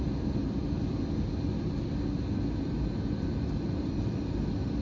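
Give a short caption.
Steady low roar inside the cabin of an Airbus A320 on final approach to landing: airflow and its CFM56-5B engines running at low approach thrust.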